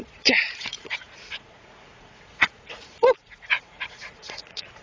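Keeshond puppy giving a brief whimper about three seconds in, amid scattered light clicks and scuffles of play.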